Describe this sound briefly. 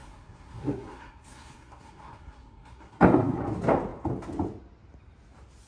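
Polystyrene foam packing pieces and cardboard packaging being pulled off a boxed flat-screen TV and handled: scattered knocks, scrapes and rustles.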